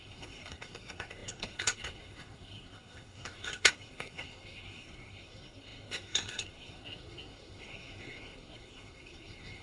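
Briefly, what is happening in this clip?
Metal parts of a Yamaha 15 hp outboard gearbox clinking and tapping as they are handled and fitted together by hand.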